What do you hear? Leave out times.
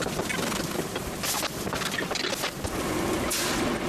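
Kitchen knife chopping on a plastic cutting board: a run of quick, uneven taps.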